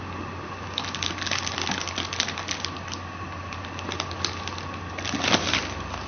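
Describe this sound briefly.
Thin clear plastic bag crinkling in repeated bursts as it is handled and stretched while a pen is pressed into the film, with short quiet pauses between.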